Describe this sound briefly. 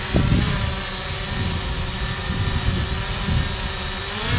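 DJI Mavic Pro quadcopter's propellers whining and buzzing as it flies low overhead.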